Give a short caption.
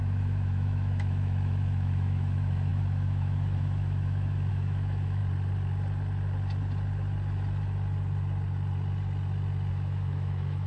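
Kubota compact tractor's diesel engine running steadily under load while it drives a rear rotary tiller through rice-paddy stubble.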